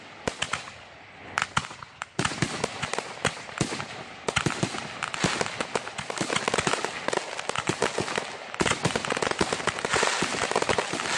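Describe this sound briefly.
Aerial fireworks finale bursting overhead. A few separate bangs come first.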